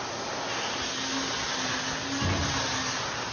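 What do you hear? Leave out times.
1995 Guifil PE2560 66-ton CNC hydraulic press brake cycling empty, with no part in the dies. It runs with a steady hiss and a hum that comes and goes, and several knocks as the ram strokes and returns.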